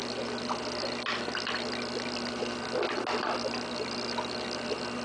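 Aquarium fish smacking their lips at the water surface as they feed, making sharp wet pops: two about half a second in, a quick cluster a little past the middle, and one more near the end.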